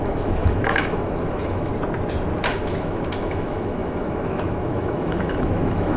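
A few light clicks as a nut is threaded by hand onto a bolt in the motorcycle's rear suspension linkage, over a low steady hum.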